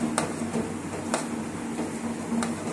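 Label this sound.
steel plate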